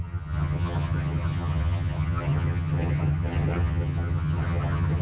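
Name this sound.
wind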